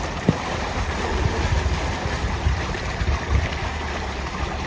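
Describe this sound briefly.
Tubewell water gushing steadily from a pipe outlet into a concrete tank.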